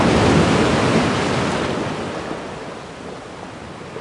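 Sea surf washing on a rocky shore, a steady rush that fades away over the second half.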